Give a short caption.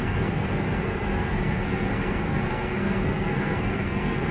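Steady cockpit noise of an Airbus A319 standing before take-off, engines idling: a constant rushing hum with a few steady tones that does not change.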